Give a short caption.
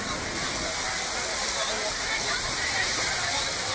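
Torrential rain and gusting wind of a violent thunderstorm, a loud steady rush.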